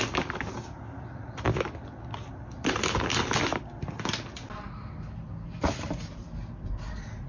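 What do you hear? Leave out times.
Plastic food packaging and a cardboard delivery box being handled, giving sharp crinkles and crackles in scattered bursts.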